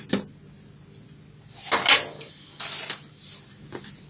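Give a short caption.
Sharp clicks and taps of plastic and metal laptop parts being handled: the motherboard, connectors and screwdriver knocking against the netbook's open plastic chassis.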